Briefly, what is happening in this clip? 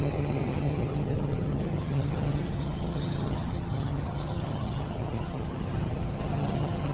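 Road traffic: a steady low rumble of trucks and cars passing on a street.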